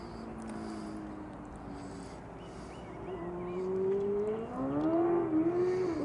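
A motor vehicle engine: its pitch sinks slowly at first, then rises and grows louder from about halfway, with a few quick dips and climbs as it accelerates.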